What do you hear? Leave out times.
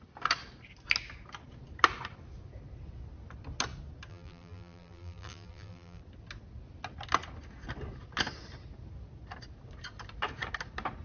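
Irregular small clicks and taps of a Jada Toys diecast metal model car being handled, as its hinged bonnet, doors and boot are opened and pressed. The clicks come singly and in quick clusters throughout.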